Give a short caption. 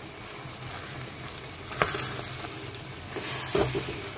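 Cubed eggplant and rohu fish roe frying in mustard oil with a steady sizzle, while a spatula stirs them through the pan.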